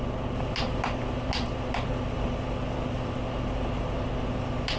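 A handful of sharp plastic clicks and taps as the ultrasonic diffuser's plastic housing and water tank are handled: four in the first two seconds, two more near the end. A steady low hum runs under them.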